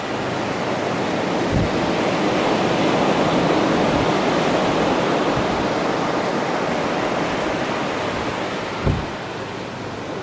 Talara Province, Peru - Mancura Shore Line
I recorded this ambiance on my last family trip to Mancura. I was alone on the beach with my recorder looking at the waning moon on the horizon. it was one of the most peaceful 4 and a half minutes of my life. it was also the last trip that my brother in law's father was able to make before losing his battle with cancer. I listen to this recording from time to time to remember that no matter how turbulent life might get you can always find peace and tranquility. RIP George Evans. We'll miss you
9 June 2015